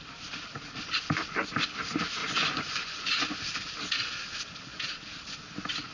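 Footsteps and trekking-pole tips striking beach sand at walking pace, an irregular patter of short knocks.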